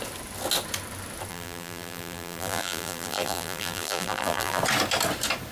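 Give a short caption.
Computer power-supply cables and plastic connectors being handled and plugged in inside a steel PC case.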